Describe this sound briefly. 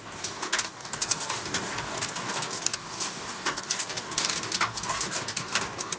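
Heavy rain pounding on a car's roof and windshield, heard from inside the car: a dense, steady patter of drops.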